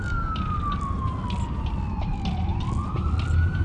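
Siren wailing slowly: one tone falls steadily for about two and a half seconds, then rises again. Underneath are a low rumble and scattered clicks.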